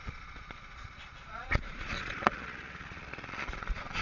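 Action camera being handled by hand: rubbing and rumble on the microphone with a few sharp knocks against the housing, with people's voices in the background.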